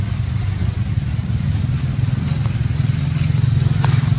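Steady low rumble of a motor engine running nearby, with a few faint clicks near the end.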